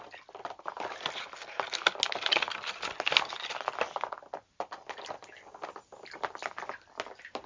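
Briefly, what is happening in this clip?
Irregular bursts of crackling, clicking and light water splashing as small HEXBUG Aquabot robot fish toys are handled and put into a shallow plastic tub of water, with short quiet gaps between.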